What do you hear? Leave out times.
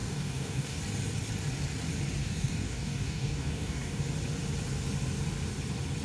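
A car's engine running with a steady low hum, heard from inside the cabin while driving slowly in traffic.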